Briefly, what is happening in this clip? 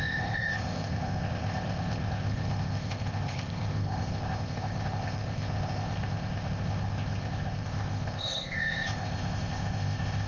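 Alstor 834 forwarder's three-cylinder diesel running steadily while its hydraulic crane works, dipping slightly under load now and then. A few brief high squeaks sound over it.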